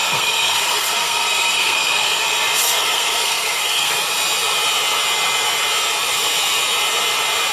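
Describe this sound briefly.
Handheld electric heat gun blowing steadily: a constant rush of hot air with a thin motor whine, warming the bezel's adhesive tape to soften it for scraping off.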